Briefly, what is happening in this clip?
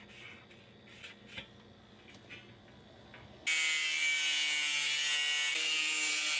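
Makita angle grinder with a cutoff wheel cutting painted sheet steel from a 55-gallon drum.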